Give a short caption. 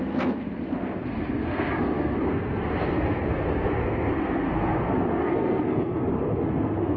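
F-16 Fighting Falcon jet engine running in afterburner during aerobatic manoeuvres, a loud, continuous jet noise.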